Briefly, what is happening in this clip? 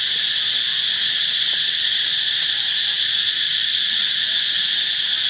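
Steady chorus of insects: an even, high-pitched drone with no breaks or change in level.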